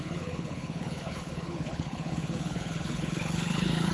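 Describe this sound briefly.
Small motorcycle engine running at idle close by.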